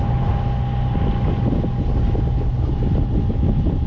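54 hp Yanmar marine diesel of a sailing yacht running steadily at about 1,800 RPM under way, with a thin steady whine over its low note. Wind buffets the microphone.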